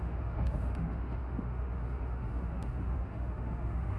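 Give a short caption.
Engine and road noise inside the cab of a Mahindra Bolero Maxi Truck Plus pickup driving at a steady speed: a steady low drone with tyre rush over it.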